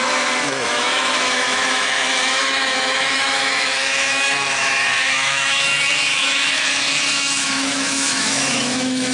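Several racing snowmobiles launching together and running flat out up a hill, their engines held at high revs in a loud, steady drone that comes in abruptly and rises slightly near the end.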